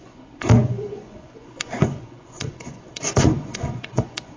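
Handling noise from a handheld recording device: scattered knocks and rubs of fingers and hands against it. The loudest knock comes under a second in, followed by a few softer ones.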